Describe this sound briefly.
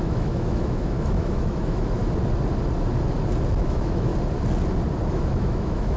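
Steady road and wind noise heard inside a car's cabin while cruising at motorway speed, with a low tyre rumble the loudest part.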